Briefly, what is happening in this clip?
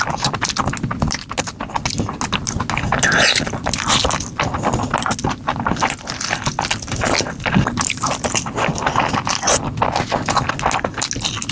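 Mukbang eating sounds: a person chewing and biting mouthfuls of spicy mutton and rice eaten by hand, a dense, irregular run of sharp mouth clicks.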